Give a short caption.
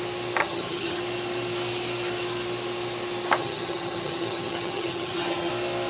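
A cordless drill-driver runs in a few short bursts, driving a screw into the sled's fence.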